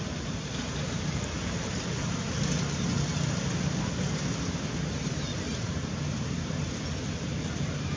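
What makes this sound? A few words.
ambient noise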